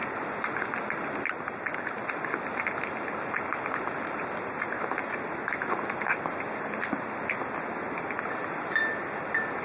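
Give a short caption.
Cat eating raw tuna from a small ceramic plate: irregular wet smacks and clicks of chewing and licking, over a steady background hiss.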